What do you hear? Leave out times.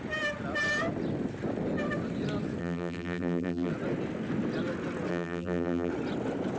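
Wind buffeting the microphone of a rider moving along on a bicycle, a loud, gusty rumble that rises and falls throughout.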